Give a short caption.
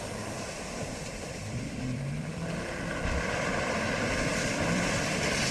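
Pickup truck engine revving up again and again as it drives through mud and standing water, with the tyres churning and splashing.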